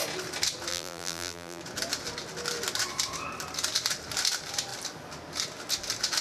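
Two Qiyi Tornado 3x3 speedcubes being turned fast at the same time in a race solve: a dense, continuous run of quick plastic clicks and clacks from the layers snapping round.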